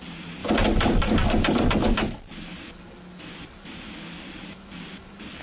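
A metal door lever handle being rattled and jiggled: a rapid run of clicking and clattering, about ten clicks a second, that starts about half a second in and lasts about a second and a half.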